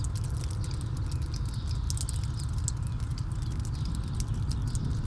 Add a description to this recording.
The recording was made immediately after the ligtning storm using a custom pair of binaural microphones.